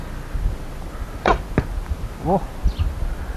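A 30 lb Alibow Turkish-style horsebow is shot with a thumb-ring release. The string snaps sharply about one and a half seconds in, and a shorter click follows about a third of a second later as the heavy Port Orford cedar arrow strikes the target bag.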